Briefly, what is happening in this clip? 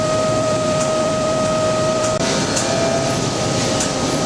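Steady industrial machine noise in a machine shop: a loud, even hum with a steady whine over it and a few faint clicks.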